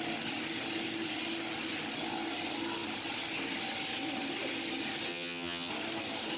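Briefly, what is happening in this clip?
Overhead-drive sheep-shearing handpiece running steadily while shearing a sheep's fleece: a continuous, even mechanical hum.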